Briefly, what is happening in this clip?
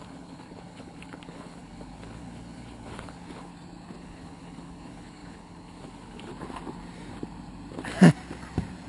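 Jeep Wrangler engine running at a low, steady crawl as it climbs a rocky dirt trail, growing a little louder as it nears, with scattered crunches of stones and footsteps.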